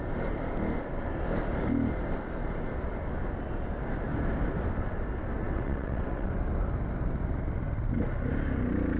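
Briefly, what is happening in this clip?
Hero XPulse 200's single-cylinder engine running as the bike is ridden along the road.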